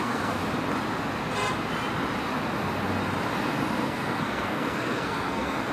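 Steady city street traffic noise from passing cars, with a short toot about one and a half seconds in.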